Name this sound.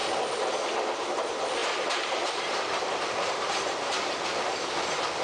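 subway train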